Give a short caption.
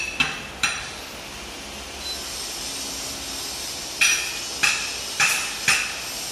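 Hammer striking metal, each blow ringing briefly.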